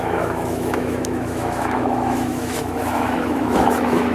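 A steady engine drone with a low held tone.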